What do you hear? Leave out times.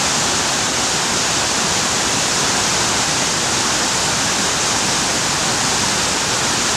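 The Jordan River in high, muddy flow, rushing over rocks in whitewater rapids: a steady, unbroken rush of water.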